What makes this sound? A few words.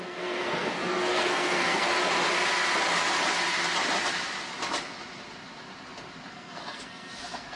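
train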